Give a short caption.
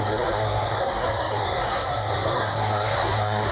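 Distant drone of a radio-controlled model biplane's motor and propeller overhead, faint and drifting slowly in pitch, under a steady hiss and low buffeting of wind on the microphone.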